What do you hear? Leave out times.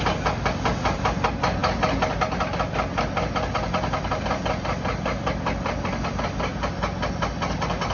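Heavy excavator diesel engine running steadily with a fast, even throb.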